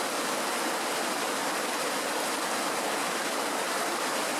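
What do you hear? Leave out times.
Tatra mountain stream rushing over rocks in a small cascade: a steady, even rush of water that does not change.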